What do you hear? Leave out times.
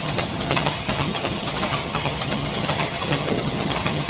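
Long freight train of container wagons hauled by an EF210 'Momotaro' electric locomotive passing close by.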